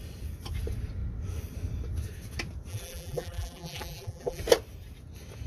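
Rustling, scraping and handling noise of work under a car, with a few scattered clicks and one sharp knock about four and a half seconds in, over a steady low rumble.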